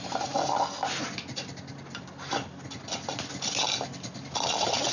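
Great Pyrenees dog nosing plastic cups on a hard floor: a few light taps and scrapes of the cups, with a louder stretch of scuffling noise near the end.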